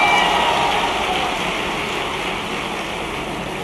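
Large indoor audience applauding, the clapping loudest at the start and slowly dying away.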